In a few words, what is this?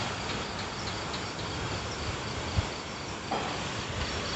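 cricket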